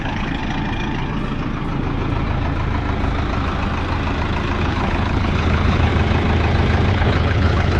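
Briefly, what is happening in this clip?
Diesel engine of a YTO NLX 1054 tractor running steadily.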